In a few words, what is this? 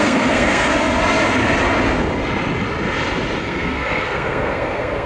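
jet airliner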